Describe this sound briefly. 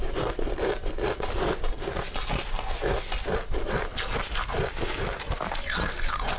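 Purple-tinted crushed ice crunching as it is chewed and handled: a fast crackle of crisp crunches in a steady chewing rhythm.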